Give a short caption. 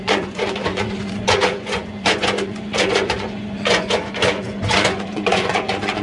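Front-loading washing machine running a wash: a steady motor hum under water sloshing and balloons knocking and slapping against the tumbling drum.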